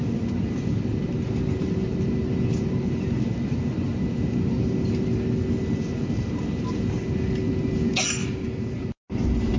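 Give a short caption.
Airliner cabin noise while taxiing: the engines' steady hum over a low drone.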